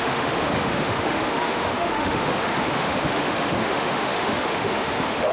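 A swollen river in flood rushing past, a steady, loud wash of water noise that does not let up.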